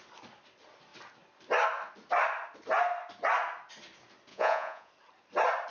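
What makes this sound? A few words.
dog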